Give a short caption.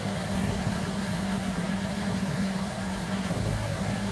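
Old flatbed semi truck's diesel engine running at low speed as the truck rolls slowly across a gravel yard.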